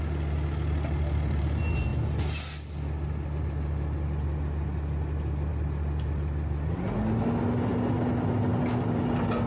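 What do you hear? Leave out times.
Grapple truck's diesel engine idling.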